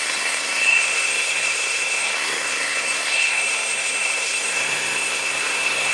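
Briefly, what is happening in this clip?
Milwaukee M18 Fuel barrel-grip cordless jigsaw running free with orbital action on, a steady high whine. The blade is not rubbing or striking the Collins coping foot fitted to it.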